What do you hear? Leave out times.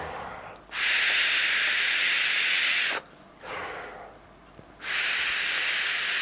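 A boro-tank vape with a 0.3-ohm coil at 60 watts being drawn on direct to the lung, over and over.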